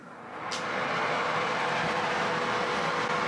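A bathroom exhaust fan starts up, with a click about half a second in, and rises over about a second to a steady whir with a faint steady hum.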